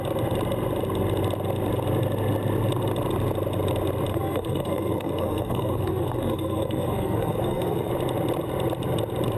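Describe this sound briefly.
Suzuki adventure motorcycle engine running steadily while riding a leaf-covered gravel road, heard from the bike-mounted camera.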